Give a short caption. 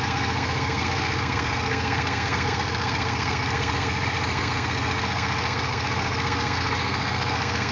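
Drill rig's engine running steadily.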